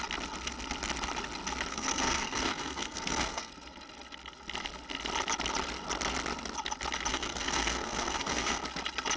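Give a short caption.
Mountain bike riding fast down a dirt and gravel trail: continuous tyre noise and rattling of the bike over bumps, with heavy wind buffeting on the action camera's microphone.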